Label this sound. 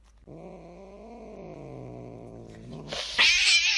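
cat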